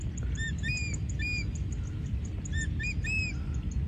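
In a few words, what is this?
bird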